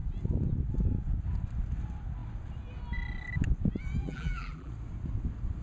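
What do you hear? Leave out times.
Metal-detecting pinpointer giving short runs of high beeps while the hole is re-checked for another target.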